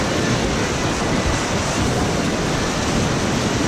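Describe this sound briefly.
Whitewater rapids rushing close around an inflatable kayak: a loud, steady hiss of churning water.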